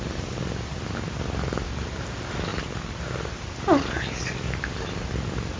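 Burmese cat purring faintly and steadily while lying against a person's chest, with one short falling squeak about four seconds in.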